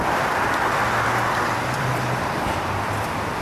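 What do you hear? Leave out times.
Road traffic and car engines running steadily.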